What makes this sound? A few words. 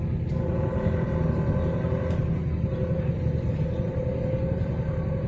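vehicle engine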